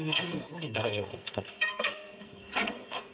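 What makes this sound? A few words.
hand tools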